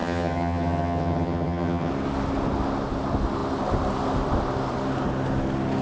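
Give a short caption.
Boat outboard engine running steadily at cruising speed, with wind buffeting the microphone and water rushing and slapping at the hull in a rough sea.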